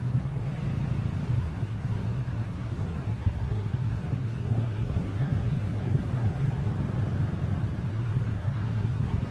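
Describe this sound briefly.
Car being driven, with a steady low rumble of engine and tyre noise and no sudden events.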